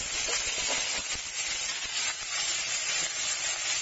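Onion paste frying in hot mustard oil in an aluminium wok: a loud, steady sizzle.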